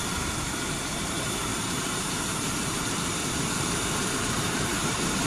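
A 2005 Subaru Forester's flat-four engine idling steadily under the hood, with the air-conditioning compressor running while the system is recharged with refrigerant.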